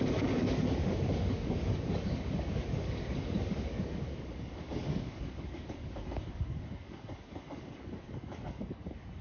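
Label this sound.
freight train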